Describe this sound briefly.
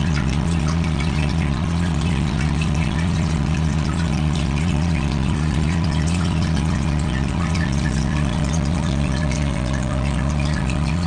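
Aquarium filter pump humming steadily while water trickles and drips in the tank.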